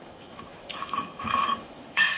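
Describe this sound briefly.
Steel knife and fork scraping and clinking against a ceramic dinner plate while cutting food, with a few sharp clinks.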